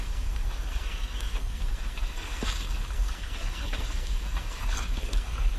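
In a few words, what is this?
kayak paddling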